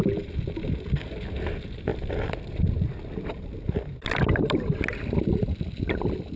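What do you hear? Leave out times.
Muffled water sound heard underwater through an action camera's housing.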